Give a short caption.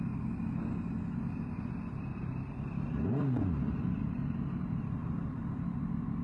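Motorcycle engine and passing traffic heard through a rider's helmet camera.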